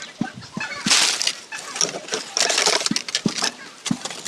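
Dry sticks and brush rustling twice as they are pushed into a small wood fire, with one sharp snap between the rustles and scattered soft low knocks throughout.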